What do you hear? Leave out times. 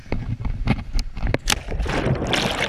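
Water splashing and churning close to the microphone, with scattered knocks.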